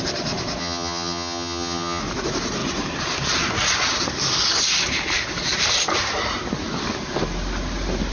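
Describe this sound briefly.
Colored pencil scratching softly across paper in stretches of shading, with scattered small taps and clicks.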